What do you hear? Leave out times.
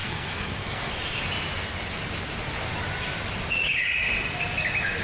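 Birds calling over faint steady background noise.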